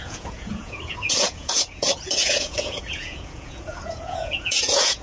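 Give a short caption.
Metal ladle clattering and scraping against a ceramic plate as stir-fried cabbage is spooned onto it, in several short bursts with quiet gaps between.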